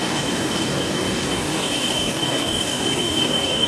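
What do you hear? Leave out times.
Saddle-tank steam locomotive standing at a platform, with a steady hiss of escaping steam.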